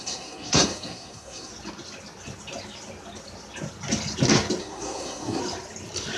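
Two sharp knocks, one about half a second in and one a little past the middle, over faint rustling handling noise.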